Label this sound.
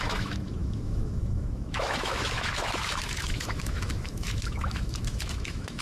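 fish splashing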